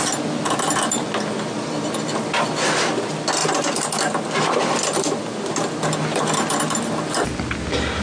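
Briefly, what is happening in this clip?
Irregular small metal clicks and clinks of a box wrench turning the nuts on the column's bottom tie rods, tightening them down against the flange.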